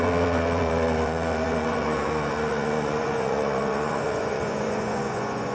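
ASC T-128 outdoor warning siren winding down at the end of a curfew blast, its tone sliding slowly lower and fading.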